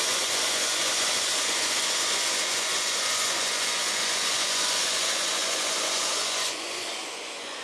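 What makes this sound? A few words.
circular saw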